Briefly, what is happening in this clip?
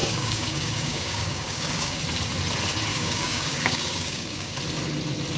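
Boneless chicken pieces sizzling as they fry in hot oil in a non-stick karahi, stirred with a plastic spatula. A steady hiss runs throughout.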